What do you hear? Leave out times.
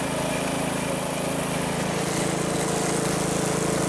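1969 Chevrolet Malibu's engine running steadily at a low, even speed, its pitch shifting slightly now and then.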